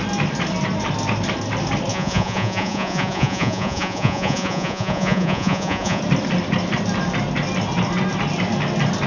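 Treadmill running with a steady motor hum, under the quick, even ticking of an American Staffordshire terrier's paws and claws on the moving belt as it trots.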